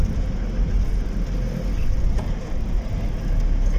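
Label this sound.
car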